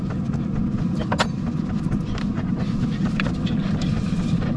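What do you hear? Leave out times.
A steady low machine hum inside the small van, with a few faint clicks and knocks of washing-up in a plastic bowl.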